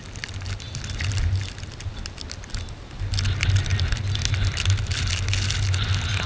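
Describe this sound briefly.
Gusty wind buffeting the microphone in a snowstorm, with fine crackling and ticking throughout.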